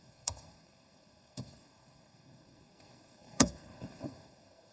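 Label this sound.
touchscreen taps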